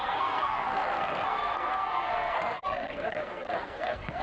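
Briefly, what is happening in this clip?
Football crowd shouting and cheering, many voices overlapping at once.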